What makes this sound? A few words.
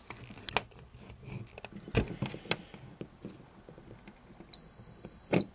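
multimeter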